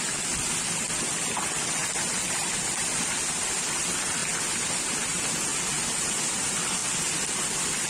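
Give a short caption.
A crowd of Nile tilapia thrashing at the surface of a farm pond while feeding, giving a steady, dense splashing of water with a few louder splashes.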